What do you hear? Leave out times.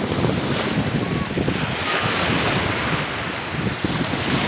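Small sea waves washing in over the sand at the shoreline, a steady rush of surf, with wind buffeting the microphone.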